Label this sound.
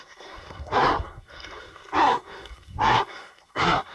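breathing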